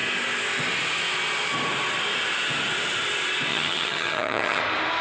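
Steel fence post roll-forming line running. Flat steel strip from the coil passes through the straightening and forming rollers, making a loud, steady hissing machine noise with a few faint whining tones.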